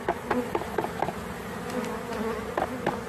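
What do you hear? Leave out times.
Honeybees buzzing steadily over an open hive.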